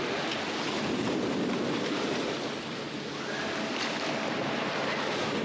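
Sea waves washing up on a sandy beach, swelling a little about a second in, with wind on the microphone.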